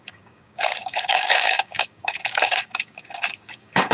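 A cup full of pens and markers being handled, the pens clattering and rattling against one another, with a couple of sharp knocks near the end as the cup is set down.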